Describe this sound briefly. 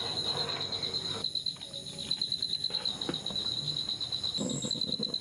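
Crickets chirping in a fast, pulsing trill.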